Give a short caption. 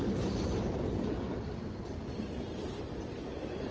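Freight cars rolling past close by: a continuous heavy rumble of steel wheels on rail with clickety-clack over the rail joints, swelling and easing as the cars go by.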